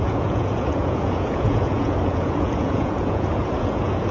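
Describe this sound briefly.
River current rushing steadily over a shallow rocky riffle, an even wash of running water with a steady low rumble underneath.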